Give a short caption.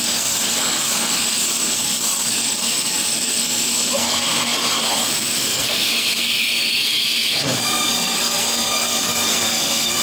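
MATEC 30 HV five-axis machining center running with a steady hum. Its axis drives whine, rising and falling, as the head travels at several moments.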